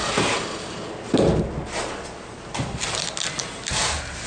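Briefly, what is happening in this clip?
Sneakers shuffling on a concrete ledge.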